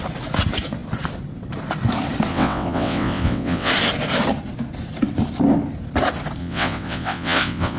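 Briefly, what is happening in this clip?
Handling sounds of unboxing: a cardboard box being opened, with rustling and scraping, and a needle coffee distributor being lifted out of its foam insert and handled. Scattered knocks throughout.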